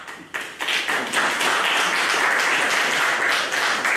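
Audience applauding: a few separate claps at first, building within about a second into steady applause.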